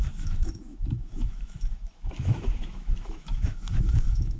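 Close handling noise as a freshly landed bass is held and moved about: irregular low thumps with rustling and scraping in bursts.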